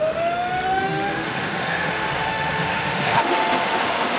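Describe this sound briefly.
PowerSpout PLT Pelton-wheel micro-hydro turbine spinning up just after being turned on, fed at 160 m of head, its maximum approved pressure and noisiest condition.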